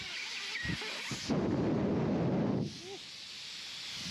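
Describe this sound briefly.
Pressurised air hissing out of a car tyre's valve as the tyre is let down.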